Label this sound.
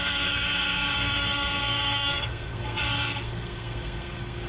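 horn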